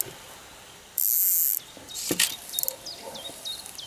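Fly-fishing rod, reel and line in use during casting: a loud, even hiss lasting about half a second starts a little over a second in, followed by a few sharp clicks.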